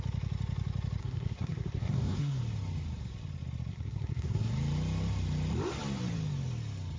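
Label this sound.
motorcycle engine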